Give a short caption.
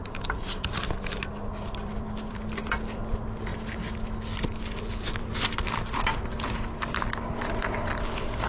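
Pleated metal-foil ridge flashing crinkling and crackling as it is pressed down onto roof tiles by hand: a loose, irregular run of small clicks and rustles.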